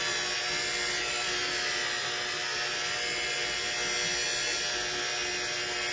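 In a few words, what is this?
bench buffer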